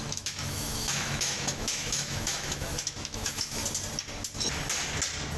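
Steady hissing machinery noise with a low hum, under irregular clinks and knocks of metal motorcycle drum brake shoes and their springs being handled on a metal bench.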